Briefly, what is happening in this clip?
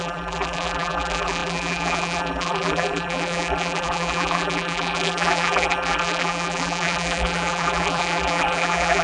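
Helicopter hovering low, its rotor and engines running steadily with a constant pitched hum over a dense rushing noise.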